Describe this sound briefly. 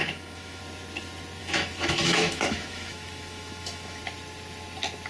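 Scattered soft clicks and taps as a cat and a Doberman eat and lick from a small dish on a glass-topped dresser.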